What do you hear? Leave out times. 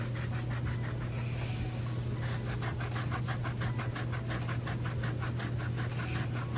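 An old kitchen knife sawing back and forth on a tennis ball's felt and rubber, struggling to cut a hole through it.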